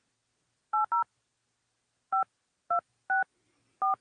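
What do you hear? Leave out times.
Phone keypad touch tones (DTMF) as a phone number is dialled.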